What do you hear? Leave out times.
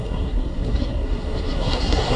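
Steady wind buffeting the microphone of a selfie-stick camera during a tandem paragliding flight.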